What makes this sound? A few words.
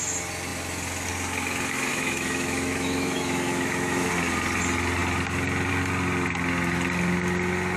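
small engine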